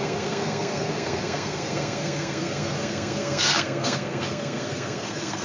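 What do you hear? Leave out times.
Machine tool running and cutting into the steel of an excavator breaker chisel: a steady cutting noise over a machine hum. A few sharp metallic clinks break through.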